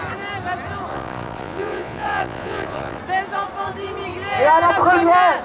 Soundscapes > Urban
Manifestation in Brussels / Nous sommes toustes des enfants d'immigre.e.s
13 th of February 2025, Brussels : national manifestation / demonstration for public services and purchasing power 13 février 2025, Bruxelles : manifestation / grève nationale pour les services publics et le pouvoir d'achat Recorded with Microphone = Sanken CMS-50 (MS) decoded in STEREO Recorder = Sound Devices MixPre 3 I REF = 25_02_13_13_18
antifascist, brussels, demonstration, general, manifestation, streets, strike, voices